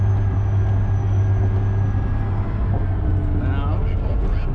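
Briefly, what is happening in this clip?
Caterpillar D10T bulldozer's V12 diesel engine working under load, heard from inside the cab: a steady low drone that sags briefly a few times as the load changes.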